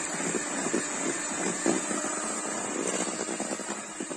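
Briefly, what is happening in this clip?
Handheld electric mixer running, its beaters whisking cake batter in a bowl, with frequent light clicks of the beaters against the bowl.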